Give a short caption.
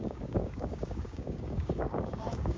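Wind buffeting the microphone in uneven gusts, a low rumbling rush.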